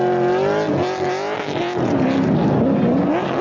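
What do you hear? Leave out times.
Drift cars sliding sideways at full throttle: engines revving high, their pitch rising and falling constantly as the throttle is worked, over the squeal and hiss of spinning rear tyres.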